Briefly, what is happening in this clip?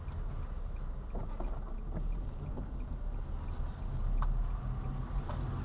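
Car driving slowly on wet streets, heard from a dashcam inside.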